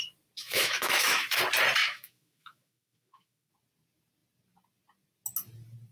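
Pages of a picture book being flipped: a paper rustle lasting about a second and a half, followed by a few faint ticks and a low hum near the end.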